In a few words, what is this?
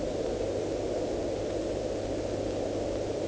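noise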